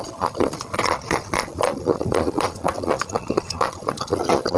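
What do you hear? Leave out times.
Close-miked biting and chewing of brittle baked-clay pieces: a dense, continuous run of dry crunches and crackles as the pieces break up between the teeth.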